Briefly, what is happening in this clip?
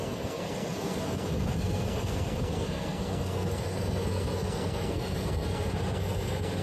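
Kubota DC70 rice combine harvester running under load as it cuts and threshes rice.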